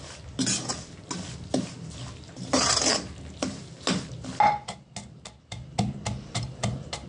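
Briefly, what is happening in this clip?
A metal spoon scraping and stirring coarse-ground moong dal roasting in an iron kadhai.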